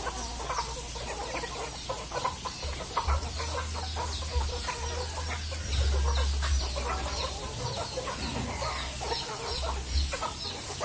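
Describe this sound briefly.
A flock of free-range Indonesian village chickens (ayam kampung) clucking as they peck at the ground, many short calls overlapping.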